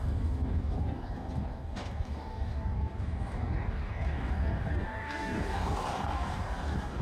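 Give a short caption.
Steady low rumble of highway traffic, with wind on the microphone.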